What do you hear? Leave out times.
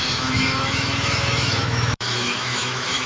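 A few hammer blows on steel at the anvil.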